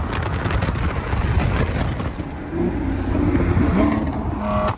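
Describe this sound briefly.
Supercar engines under hard acceleration, heard from inside a car running alongside a Lamborghini Aventador SVJ whose V12 has an aftermarket exhaust.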